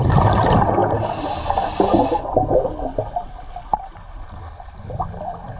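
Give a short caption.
Scuba diver breathing through a regulator underwater.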